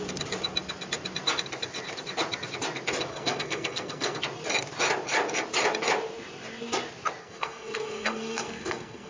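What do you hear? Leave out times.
Slag being chipped and scraped off a fresh stick-welded fillet bead on steel plate with a hand tool.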